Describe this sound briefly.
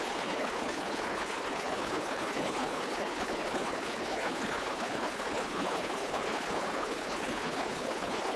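Shallow rocky mountain stream tumbling over small cascades between boulders: a steady, unbroken rush of water.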